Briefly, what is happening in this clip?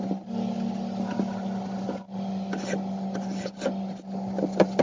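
Kitchen knife cutting and scraping orange peel on a wooden cutting board.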